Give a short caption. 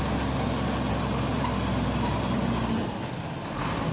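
Dump truck's Caterpillar 3126 inline-six turbo diesel running, its pitch rising and falling as it is driven, with a few short hisses of air from the air brakes.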